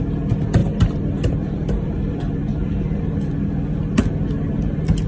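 Computer keyboard keys tapped as a few words are typed: a handful of scattered single clicks over a steady low hum.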